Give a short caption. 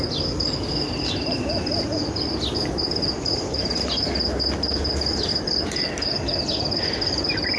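Steady high insect trill, a cricket-like rapid pulsing that never stops, with several short falling bird chirps and a few soft low coos over a low rumble.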